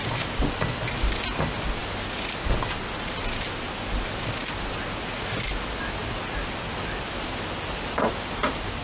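Knife cutting through the crisp crust of a toasted cheese sandwich: short crunching, scraping strokes about once a second, then two soft knocks near the end.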